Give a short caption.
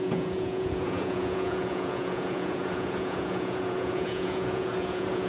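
Metal lathe running steadily during thread cutting on a steel shaft, a constant hum of motor and gearing.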